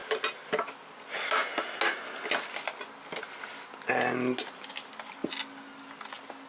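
Irregular clicks and knocks of a small Slik tripod being turned and screwed into a mounting hole on the underside of a camera rig's metal base plate, with two louder clacks about one and a half and two seconds in.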